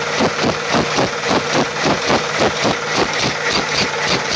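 Eager-1 four-stroke engine converted to run on compressed air, with a hole drilled in the cylinder wall as its exhaust port, running steadily and turning all the way round. It gives an even rhythm of air puffs, about five a second.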